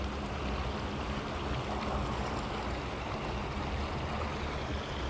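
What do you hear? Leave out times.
Steady rushing of water flowing between the concrete blocks of a small dam, an even noise without rhythm.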